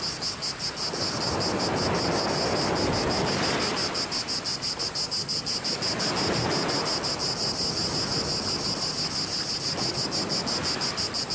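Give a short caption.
A steady, high, fast-pulsing chorus of cicadas.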